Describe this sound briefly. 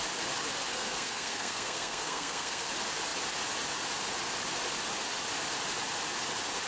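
Waterfall spilling down a rock face into a pool: a steady, loud rush and splash of falling water.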